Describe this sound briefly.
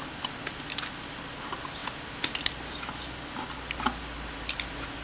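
Irregular faint clicks and small metallic taps of a small screwdriver and tiny screws as the countersunk screws are worked out of a Kodak Retina I's front standard, over a faint steady hum.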